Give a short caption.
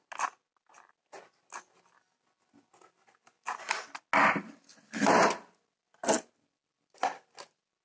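Cardboard being handled and worked on: scattered light clicks, scrapes and crinkles.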